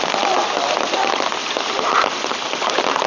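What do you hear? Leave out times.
Rain falling on standing floodwater: a dense, irregular spatter of small drop impacts at a steady level.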